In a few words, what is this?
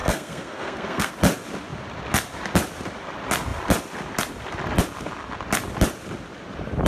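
firework cake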